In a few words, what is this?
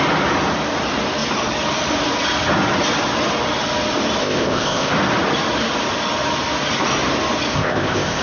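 factory machinery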